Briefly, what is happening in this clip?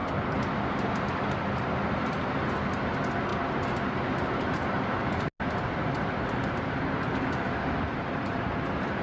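Conrail diesel-electric locomotive running as it moves along the track, pulling a tank car: a steady engine drone mixed with train noise.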